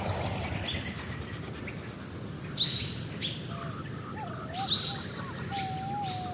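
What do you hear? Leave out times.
Wild birds calling.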